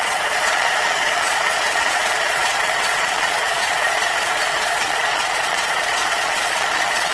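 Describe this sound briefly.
1978 Volkswagen Brasília's air-cooled flat-four engine with twin carburettors running at idle, steady throughout with a few small shifts in its note.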